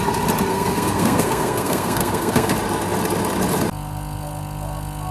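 De'Longhi Magnifica Evo bean-to-cup espresso machine grinding coffee beans, a loud steady grinding noise for about four seconds. It then switches to the steadier, quieter hum of its pump as the coffee brews and pours.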